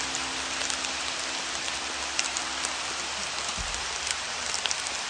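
Rain falling steadily, with many separate drops ticking close by, and one low thud a little past halfway.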